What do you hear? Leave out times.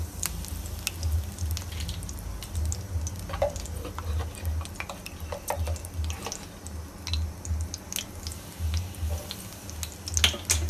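Dried curry leaves crackling in warm ghee in a kadhai, with irregular small pops and clicks throughout, as a steel spatula stirs them.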